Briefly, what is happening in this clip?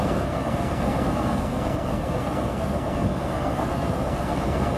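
Class 43 HST power car's diesel engine running steadily.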